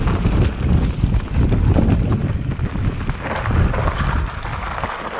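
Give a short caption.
Mountain bike riding fast down a dirt forest trail: wind buffeting the handlebar-mounted camera's microphone over a steady rumble and rattle of tyres over dirt and stones.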